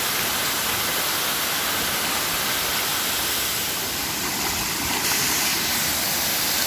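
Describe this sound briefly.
Waterfall rushing: a steady, even noise of falling water with no let-up.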